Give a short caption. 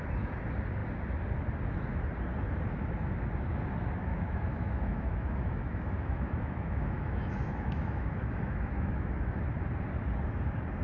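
Steady low rumble of traffic on the elevated highway overhead, with a few sharp slaps of a volleyball being hit.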